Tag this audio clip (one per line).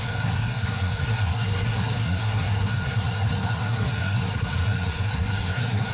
airflow
fan
field-recording
industrial
ventilation